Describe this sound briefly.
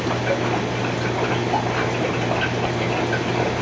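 Aquarium air bubbles rising and popping at the water's surface, a steady fizzing crackle of many tiny clicks, over a constant low hum from the tank's pump.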